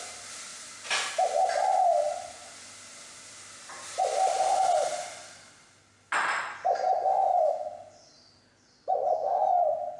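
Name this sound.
dove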